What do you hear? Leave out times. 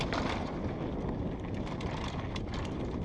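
Mountain bike descending fast over a rough dirt forest trail: wind rushing over the camera microphone, with the bike rattling and the tyres knocking over rocks and roots.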